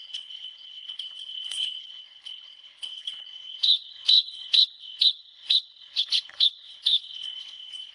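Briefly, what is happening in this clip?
A bear bell jingling steadily as the hiker walks, a sustained bright ringing with many small strikes, carried to warn bears off.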